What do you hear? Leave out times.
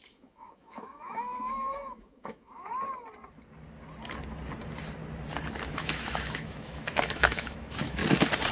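Rustling, scraping and knocks of a styrofoam ice cream cake box and its plastic packaging being handled, over a low steady hum.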